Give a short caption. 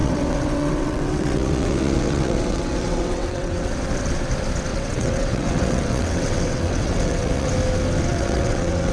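BMW GS650 motorcycle engine pulling away.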